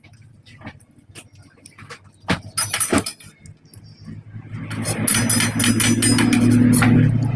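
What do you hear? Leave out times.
Steel bowl clinking and scraping on a hard floor as a child eats from it by hand: a few short, sharp clinks spread apart.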